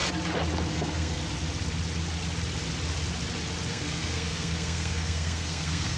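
Shower running: water spraying steadily from the shower head, with a low steady hum beneath it.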